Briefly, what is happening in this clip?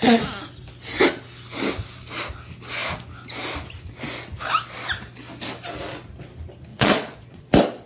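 Latex balloons being blown up, with puffs of breath and squeaky rubbing of the rubber, broken by four loud, sharp balloon pops as they are burst with toothpicks.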